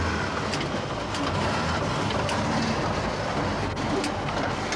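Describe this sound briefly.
Mk1 Ford Escort RS2000's engine heard from inside the cabin, revs climbing as it pulls up through the gears and dropping back at each change, over steady tyre hiss on a wet road.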